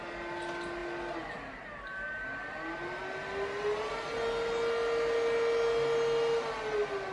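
Cordless stick vacuum cleaner running with its brush nozzle drawn through a bulldog's coat, a steady motor whine. The pitch sags about one and a half seconds in, then climbs and holds higher, dipping slightly near the end.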